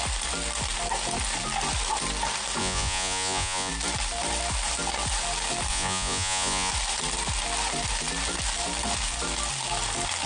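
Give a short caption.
Beaten eggs sizzling in a nonstick frying pan as a silicone spatula stirs and breaks them into scrambled pieces, with a steady hiss and occasional sharp taps and scrapes of the spatula on the pan.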